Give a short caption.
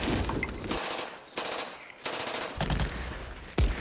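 Battle gunfire: rapid automatic bursts mixed with single shots.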